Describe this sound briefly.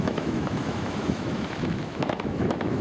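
Wind buffeting the microphone in a steady rush, with a few faint firework bangs now and then.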